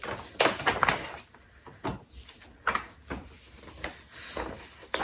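Sheets of printed paper rustling as they are unfolded and handled, in a series of short rustles.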